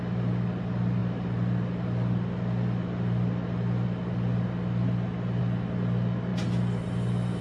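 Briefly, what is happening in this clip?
Steady low hum of a rolled-ice-cream cold-plate machine's refrigeration compressor.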